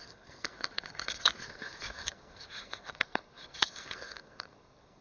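Crackling rustle, scrapes and sharp clicks as the camera is handled and moved through tall grass. The loudest clicks come about one and a half, three and almost four seconds in, and the noise dies away shortly before the end.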